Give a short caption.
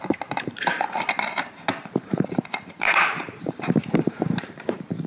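Plastic DVD case and disc being handled: a run of clicks, taps and rustles as the disc goes back into its case.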